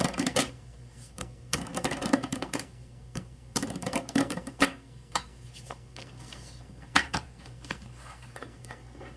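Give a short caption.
Small neodymium magnetic balls (Neocube) clicking and clattering against one another as fingers press and slide them into a flat sheet; irregular runs of sharp clicks with short pauses between.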